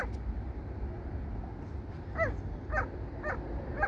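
An unseen animal giving five short calls that bend in pitch: one just after the start, then four in quick succession in the second half. A steady low rumble runs beneath.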